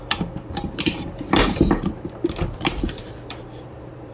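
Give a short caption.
Metal hand tools clicking and clinking against a chainsaw crankcase as a socket and ratchet are worked onto a stuck case bolt: scattered sharp clicks.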